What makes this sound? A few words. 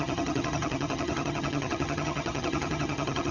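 engine cranking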